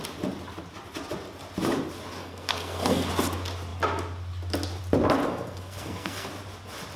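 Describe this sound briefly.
Cardboard packaging being handled: scraping, rustling and irregular knocks as cardboard inserts and small boxes are pulled out of a long shipping carton and set down.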